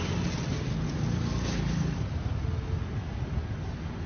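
Steady low rumble of street traffic, with no distinct event standing out.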